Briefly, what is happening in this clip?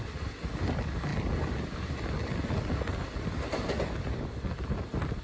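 Indian express train running at speed, heard from an open coach window: a loud, steady rumble and rush with wind buffeting the microphone. Another train's coaches pass close alongside on the next track, and sharp wheel clacks come now and then over rail joints and points.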